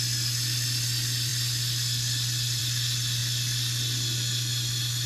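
Lego Technic gear train of about 200 gears and 11 differentials running steadily, driven by a Power Functions medium motor: a smooth, even whir with a steady low hum beneath it.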